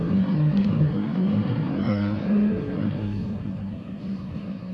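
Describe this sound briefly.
A motor vehicle passing.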